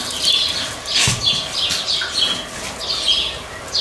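Small birds chirping over and over in short high calls, with one sharp knock about a second in as the ceramic lid of the mini kamado grill is shut.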